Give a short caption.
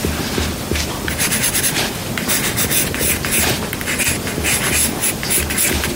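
Pencil sketching on paper: soft, quick scratching strokes, short and irregular, one after another.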